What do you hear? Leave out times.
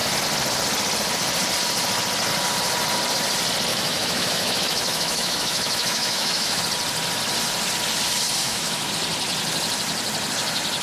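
VH-60 Night Hawk (Sikorsky Black Hawk) helicopter sitting on the pad with its rotor turning. The rotor rush and high turbine whine of its twin turboshaft engines slowly wind down.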